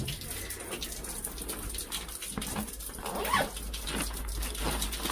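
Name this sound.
dog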